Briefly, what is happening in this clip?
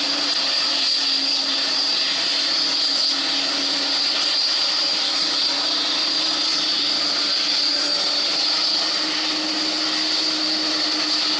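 Jet airliners running on an airport apron.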